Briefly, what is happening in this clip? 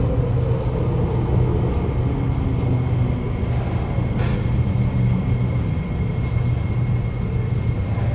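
Kawasaki Nippon Sharyo C751B metro train pulling into an underground platform behind screen doors. Its motor tones fall in pitch as it brakes, over a steady low hum.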